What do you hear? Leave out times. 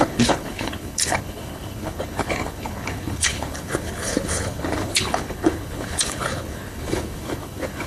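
A person chewing a mouthful of rice and boiled vegetables, with irregular small clicks and wet mouth sounds. Fingers gather rice on the plate between bites.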